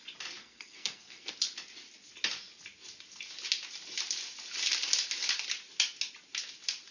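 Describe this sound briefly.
Hard pretzel bites being crunched while chewing, a run of sharp crackles.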